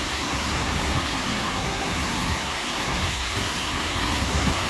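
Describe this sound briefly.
Öxararfoss waterfall and the rapids below it rushing steadily, a dense, even roar of falling and tumbling water, with wind gusting on the microphone as an uneven low rumble underneath.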